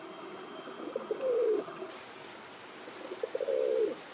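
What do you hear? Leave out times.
Domestic pigeons cooing.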